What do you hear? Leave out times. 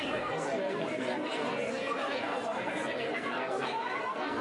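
Many people talking at once, a steady hubbub of overlapping conversations as an audience mingles and introduces themselves.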